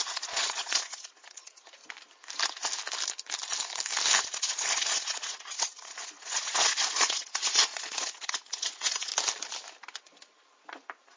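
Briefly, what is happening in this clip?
Foil wrappers of Match Attax trading-card booster packs crinkling and tearing as they are opened, in two long stretches, with a quieter spell of scattered light clicks and taps from the cards being handled in between.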